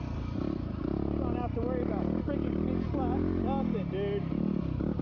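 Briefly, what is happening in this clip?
Yamaha WR250R's single-cylinder four-stroke engine working up a rocky trail, its revs rising and falling constantly with the throttle and gear changes.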